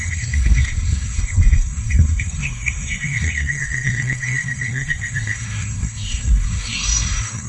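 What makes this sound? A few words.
fish splash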